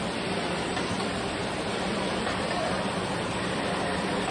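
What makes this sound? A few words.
drilling machine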